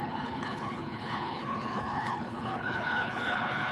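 Spectator crowd at a football game: many voices talking and shouting over one another, steady throughout and a little louder in the second half as the run develops.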